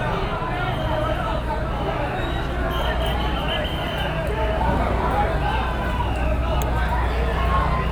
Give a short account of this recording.
government dispatched police to deal with students, Protest, University students gathered to protest the government, Occupied Executive Yuan, Riot police in violent protests expelled students, All people with a strong jet of water rushed, Riot police used tear gas to attack people and students